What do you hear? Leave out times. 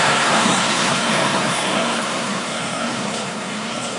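Sikorsky S-76 twin-turbine helicopter hovering in to land, its rotor and engines running loud and steady with a strong low hum.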